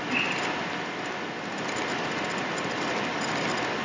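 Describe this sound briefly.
Low, steady hiss of room tone.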